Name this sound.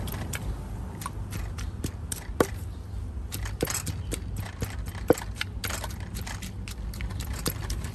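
utensils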